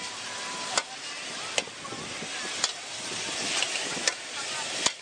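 Pork slices sizzling in oil in a wok while a metal ladle stirs them, scraping the pan and striking it in several sharp clinks.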